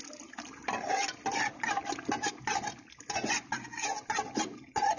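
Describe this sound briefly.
Metal ladle stirring and scraping against a large metal pot of chicken korma, with repeated clinks and scrapes over a steady sizzle and wet sloshing as yogurt and korma masala are mixed into the hot chicken.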